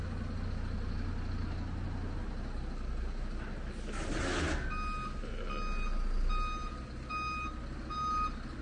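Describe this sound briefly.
Dump truck's diesel engine running steadily.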